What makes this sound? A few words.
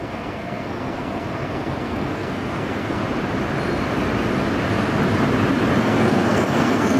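freight train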